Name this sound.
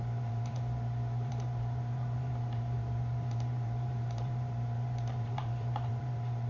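computer mouse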